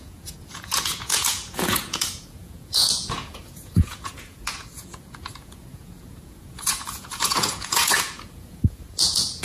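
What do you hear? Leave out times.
Hands handling slime and plastic moulds.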